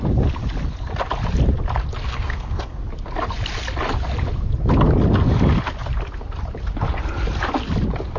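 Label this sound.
wind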